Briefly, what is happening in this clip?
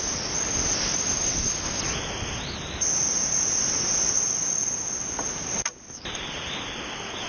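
Rushing whitewater heard from a kayaker's point-of-view camera as the kayak runs rapids and a waterfall drop.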